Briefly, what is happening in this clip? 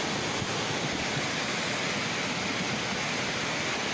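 Muddy flash-flood torrent rushing down a street, a steady dense rush of water.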